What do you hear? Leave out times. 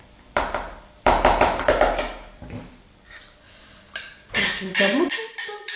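Dough being worked by hand in a plastic bowl, with a few dull knocks.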